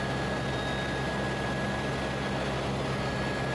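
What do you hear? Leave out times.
Eurocopter AS350B Ecureuil helicopter in steady cruise, heard from inside its cabin: unbroken engine and rotor noise, a steady high tone over a low hum.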